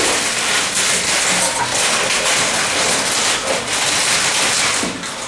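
Clear plastic packaging crinkling and rustling as it is handled and unwrapped, a dense run of small irregular crackles, with parts being taken out of a cardboard box.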